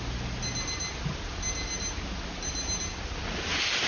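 An alarm beeping three times, about once a second, each beep short and high-pitched, over quiet room tone.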